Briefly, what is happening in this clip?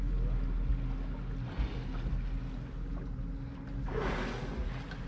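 Small open boat's outboard motor idling, a steady low hum, with light wind and water noise.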